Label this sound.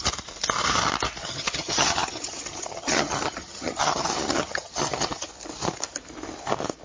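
ice eating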